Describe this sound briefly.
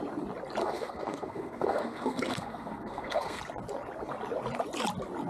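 Kayak paddle strokes: the blades dip and splash lightly, with water dripping off them in small, irregular drips and trickles throughout.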